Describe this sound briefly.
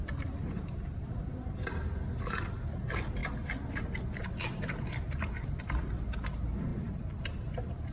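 A giant panda chewing pieces of raw carrot right by the microphone: many irregular crunches and clicks from its teeth.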